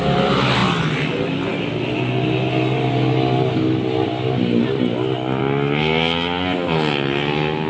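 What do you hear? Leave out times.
Several motorcycle engines revving and passing close by, their pitch rising and falling as they accelerate past.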